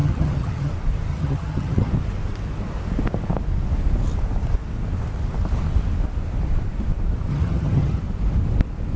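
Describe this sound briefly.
Wind buffeting the microphone, a steady low rumble, over the faint hoofbeats of a horse cantering on sand.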